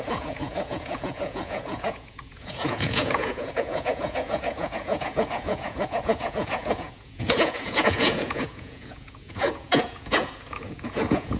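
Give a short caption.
Blended pomegranate pulp being scraped and worked through a fine mesh strainer.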